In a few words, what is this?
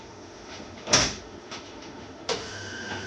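letterpress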